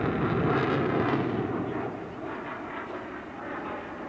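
Aircraft engine in flight. It is loud at first and fades about two seconds in as the plane moves away.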